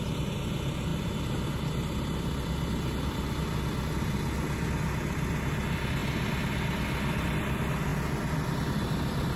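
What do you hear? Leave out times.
Diesel engine of a parked MTA bus idling steadily up close, a low, even rumble.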